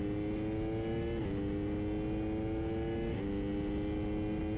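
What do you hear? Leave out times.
Yamaha R1M's crossplane inline-four with a Yoshimura exhaust accelerating hard through the gears.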